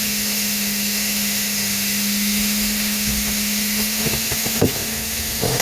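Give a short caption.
Beef steak sizzling as it fries in a pan on a portable gas camping stove.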